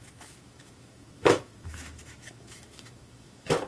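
Two brief rustles of Topps Chrome trading cards being handled and set down on a table, about two seconds apart.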